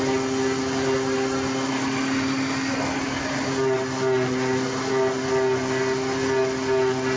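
CNC flat-bed plotter cutting 40 mm honeycomb cardboard: a steady machine hum with held tones. From about three and a half seconds in, a whine swells and fades about twice a second as the cutting head moves along its path.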